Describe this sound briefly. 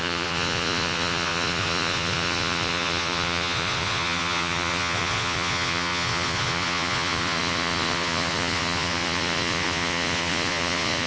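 The twin Pratt & Whitney Canada PW127G turboprop engines of an Airbus CC-295 Kingfisher running at taxi power: a steady propeller drone of several low tones under a broad rushing hiss.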